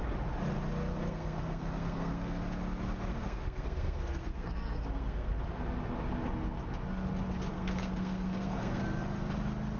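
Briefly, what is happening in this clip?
Race car engine heard loud from inside the roll-caged cockpit at racing speed. Its pitch rises and falls again and again as the car accelerates out of corners and slows into them, over a constant low rumble of road and wind noise.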